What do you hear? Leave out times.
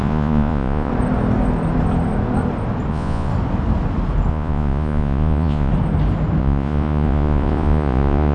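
City street traffic: steady noise of passing cars and other vehicles.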